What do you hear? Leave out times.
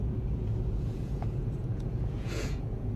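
Ryko Radius touchless car wash spraying water over a minivan, heard muffled from inside the cabin as a steady low rumble.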